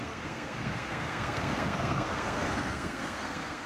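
Steady road traffic noise, a vehicle's rushing hiss swelling a little about halfway through.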